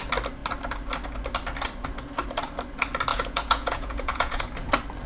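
Typing on a computer keyboard: a rapid, irregular run of key clicks that stops near the end.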